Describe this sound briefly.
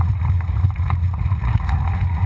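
Mountain bike rolling down a rough dirt and stone trail, heard through a bike-mounted action camera: a steady low drone of wind and vibration rumble, with constant small rattles and clicks from the bike and trail.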